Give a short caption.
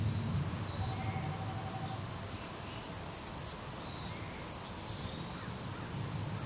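Steady, high-pitched chorus of insects.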